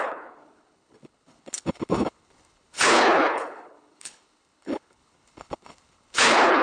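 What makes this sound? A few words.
revolver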